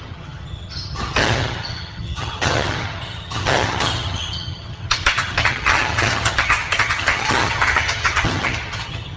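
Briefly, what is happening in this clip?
Squash rally.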